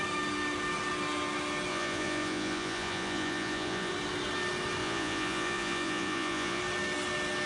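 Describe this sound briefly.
CNC router with a 6 kW HSD spindle running and machining a sheet: a steady whine of several held tones over loud, even cutting and dust-extraction noise.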